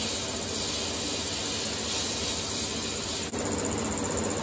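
Sandblaster gun in a blast cabinet running, a steady hiss of abrasive blasting paint and rust off a sheet-metal belt cover, fed with air from two compressors. The hiss drops out for an instant about three and a half seconds in.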